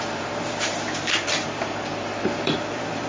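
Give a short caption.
A hand handling a surface-grinder wheel on its steel arbor as it sits on a balancing frame: a few soft clicks.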